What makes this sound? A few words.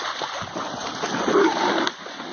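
dog splashing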